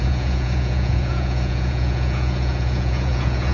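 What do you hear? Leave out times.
Heavy machinery engine idling, a steady low hum.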